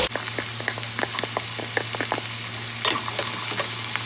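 Diced zucchini frying in hot oil in a nonstick pan: a clatter as the cubes are tipped in, then a steady sizzle with many small crackles. About three seconds in, a wooden spatula scrapes and stirs them.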